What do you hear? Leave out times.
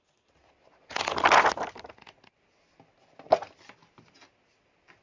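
Art supplies being handled: boxes, a paint set and a sketchbook taken out and set down, giving short bursts of rustling and clatter with scattered light knocks and clicks between.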